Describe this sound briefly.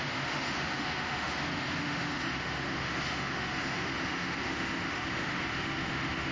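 An engine running steadily under a loud, even rushing noise; its low hum shifts in pitch a few times.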